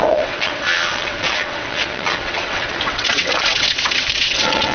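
Water from a plastic bottle dumped over a person's head and splashing onto him and the patio. The splashing is a dense, crackly spatter from about three seconds in.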